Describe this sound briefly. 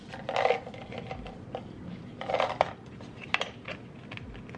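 Plastic supplement bottles being handled and opened: a string of sharp cap clicks and taps with short rattles of the pills inside.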